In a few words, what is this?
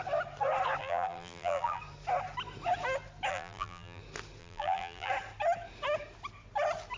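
hound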